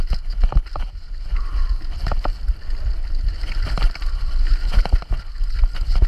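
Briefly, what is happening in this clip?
Wind buffeting the microphone of a camera riding a downhill mountain bike at race speed, with a constant rumble and irregular rattles and knocks as the bike pounds over rocks and roots.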